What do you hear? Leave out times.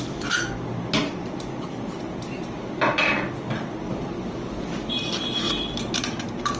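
Light metal clinks and taps as a small gold perforated-metal lantern candle holder is handled and a tealight candle is fitted inside it.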